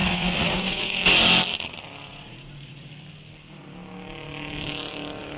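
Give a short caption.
Rally car engines running hard on a tarmac circuit: one car is loud and close.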